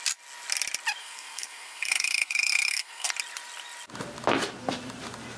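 Socket ratchet wrench clicking as it loosens a nut on a Hendey lathe's apron handle: a few scattered clicks, then a dense run of rapid clicks about one and a half to two and a half seconds in. A single sharp metal clink near the end.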